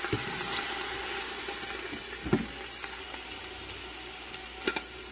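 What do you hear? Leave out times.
Blade roast searing in hot oil in an Instant Pot's stainless inner pot on sauté, giving a steady sizzle. A few sharp clicks of metal tongs against the pot come through it as the meat is turned.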